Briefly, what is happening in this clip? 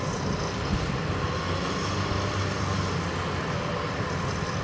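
Diesel tractor engines running steadily under load as the tractors push and compact chopped corn on a silage pile.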